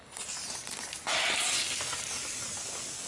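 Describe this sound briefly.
Plastic disposable lighters crushed under a car tyre: a loud burst.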